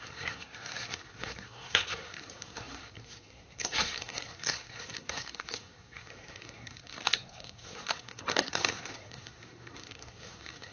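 Clear plastic binder pouches and Australian polymer banknotes crinkling and rustling as they are handled, with scattered sharper crackles.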